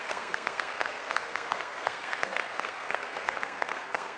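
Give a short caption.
Studio audience applauding.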